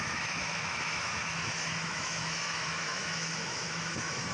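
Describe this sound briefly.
Jet engines of an AirAsia Airbus A320 running at taxi power as it turns onto the runway and lines up for take-off: a steady, even jet noise with a high hiss.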